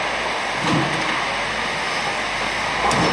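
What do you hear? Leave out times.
Wheel loader's diesel engine running while it handles logs.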